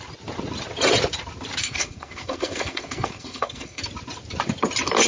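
Scattered clicks, scrapes and knocks of a wrench on the 12 mm bolt of a car battery's lower hold-down bracket, being loosened so the battery can come out. The sharpest knocks come in a quick cluster near the end.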